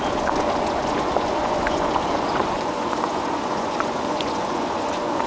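Broth boiling in a large iron wok with beef spine pieces stewing in it: a steady bubbling with scattered small pops.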